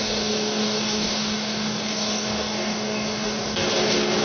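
Crankshaft grinding machine running with a steady hum. Near the end the sound jumps suddenly to a louder hiss of coolant flowing over the grinding wheel and the crank journal.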